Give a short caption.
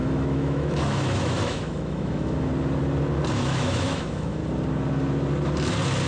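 A large engine running steadily.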